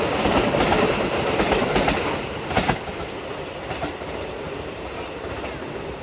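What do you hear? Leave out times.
Osaka Higashi Line local electric train running past and away along the tracks.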